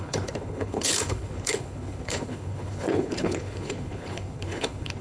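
Hand screwdriver working the screws out of a wooden instrument end block: a few scattered metal clicks and scrapes.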